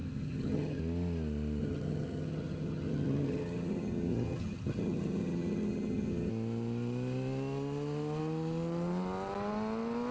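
Kawasaki ZX-6R 636 inline-four through a full M4 aftermarket exhaust, pulling away from a stop and revving up hard. It drops in pitch at an upshift about four and a half seconds in, then climbs steadily through the next gear until another shift at the very end.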